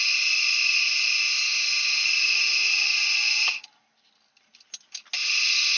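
Milling machine spindle running with a steady high-pitched whine, a drill chuck in the spindle. It is switched off about three and a half seconds in, a few short clicks follow, and it starts again a second and a half later.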